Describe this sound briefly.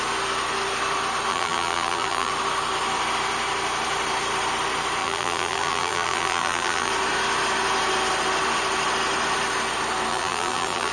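BCS walk-behind tractor's engine running a Zanon 40-inch finish mower deck while it cuts grass.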